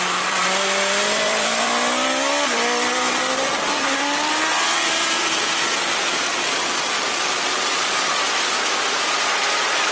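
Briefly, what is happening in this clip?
BMW S1000RR's inline-four engine at track speed, heard from a camera on the bike, its pitch climbing and dropping repeatedly as the rider works the throttle and gears through the corners. A steady rush of wind noise runs under it.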